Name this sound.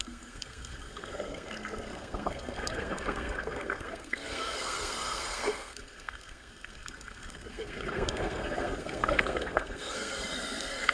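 scuba regulator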